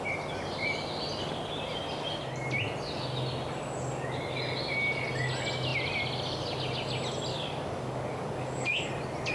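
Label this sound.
birds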